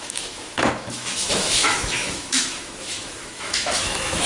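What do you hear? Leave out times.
Small side cutters snipping a thin plastic strip.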